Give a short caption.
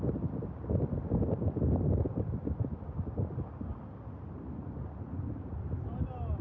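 Busy city street ambience: passers-by talking over a steady wash of traffic.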